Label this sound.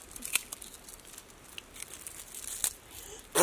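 voice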